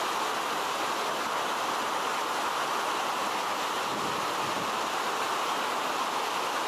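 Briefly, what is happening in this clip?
Steady, loud rushing roar of an ice avalanche, ice and snow breaking off a hanging glacier and pouring down a rock cliff.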